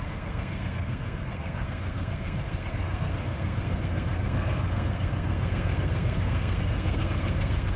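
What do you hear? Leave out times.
ALCo WDM3A diesel locomotive's turbocharged 16-cylinder engine working as it climbs toward the listener, growing steadily louder, with a high whine that falls in pitch as it passes.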